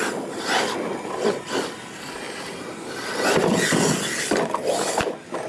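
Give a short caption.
Radio-controlled monster truck driving on a dirt track, its tyres scrabbling and scraping over the dirt in uneven bursts.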